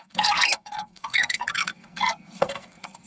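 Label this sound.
ratchet wrench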